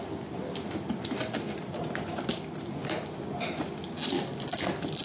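Fingers scratching at clear plastic packing tape on a cardboard box, then the tape being peeled up, making a louder crinkling, tearing noise from about four seconds in.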